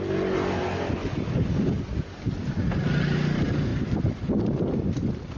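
Wind buffeting a microphone that is moving along at cycling speed: a loud, uneven low rumble with a hiss over it.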